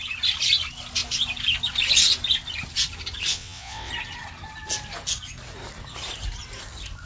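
Parakeets chattering in an aviary, a dense run of quick high chirps. About three and a half seconds in, one longer, fainter drawn-out bird call.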